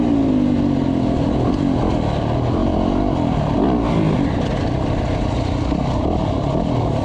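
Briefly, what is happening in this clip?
Dirt bike engine being ridden.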